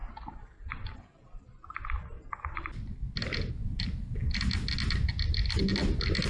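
Footsteps crunching on a gravel tunnel floor, boosted in volume: scattered clicks at first, then a dense, irregular clicking from about two and a half seconds in.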